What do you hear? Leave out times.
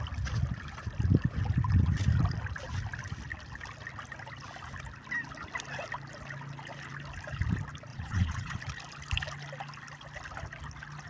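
Shallow stream of water running over stones in a rocky wadi bed, a steady trickling ripple.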